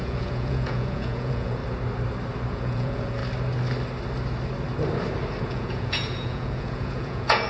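Heavy diesel engine running steadily with a low hum, with a couple of short knocks near the end.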